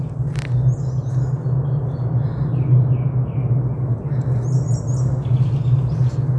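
Small birds chirping in short calls here and there over a steady low hum, with a single sharp click just before half a second in.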